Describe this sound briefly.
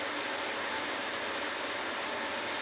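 Steady background hiss with no distinct events, in a pause between spoken sentences.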